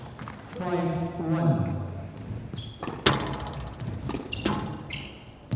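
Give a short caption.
Squash ball struck by rackets and hitting the court walls as a rally is played.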